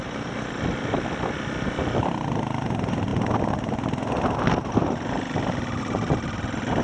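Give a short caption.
KTM enduro motorcycle's single-cylinder four-stroke engine running at low speed under load, with the bike rattling over loose rock and a couple of sharp knocks along the way.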